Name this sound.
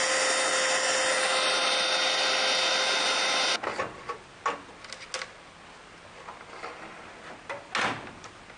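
spray can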